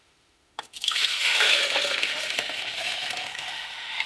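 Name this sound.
pouring liquid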